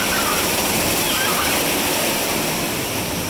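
Ocean surf washing in around rocks: a steady rush of water that swells to its loudest about one and a half seconds in.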